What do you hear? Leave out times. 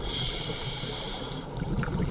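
Scuba diver breathing through an open-circuit regulator underwater.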